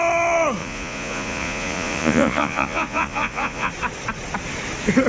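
Steady rush of a waterfall pouring through a rock chute. Over it, a person's long held cry falls away just under a second in, and from about two seconds in comes a quick run of short voice sounds.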